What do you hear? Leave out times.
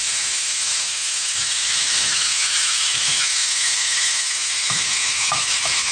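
Brook trout fillets sizzling in hot fat in a cast-iron skillet: a steady frying hiss.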